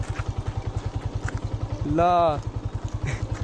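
Motorcycle engine running at low revs, a steady, evenly paced low pulsing. A short call from a voice cuts in about one and a half seconds in.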